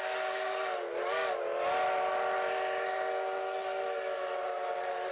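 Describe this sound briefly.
Narrow-gauge K-36 steam locomotive 488 running, its exhaust chuffing in a quick, even beat.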